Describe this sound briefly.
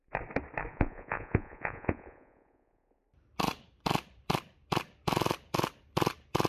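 Action Army AAP01 gas-blowback airsoft pistol firing full-auto bursts, played back slowed down.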